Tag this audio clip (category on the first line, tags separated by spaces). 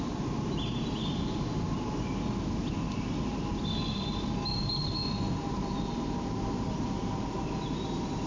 Soundscapes > Nature
alice-holt-forest sound-installation field-recording Dendrophone soundscape nature data-to-sound natural-soundscape artistic-intervention weather-data raspberry-pi modified-soundscape phenological-recording